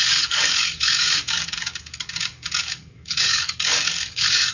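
Tiny linear-action RC aileron servo (Spektrum A2030 ultra-micro 2.3 g long-throw) buzzing in short bursts, about two a second, as it is driven back and forth: the new servo working on a bench test.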